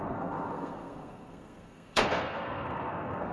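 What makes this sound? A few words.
gunshot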